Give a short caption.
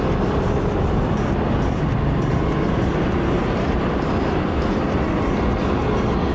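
Riding on a Yamaha Mio Soul i 125 scooter: a steady rush of wind over the microphone, with the scooter's single-cylinder engine and road noise running beneath it.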